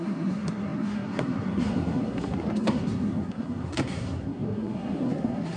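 Light clicks and knocks from hands working wiring connectors and parts in a car's engine bay, with the sharpest clicks about three and four seconds in, over a steady low hum.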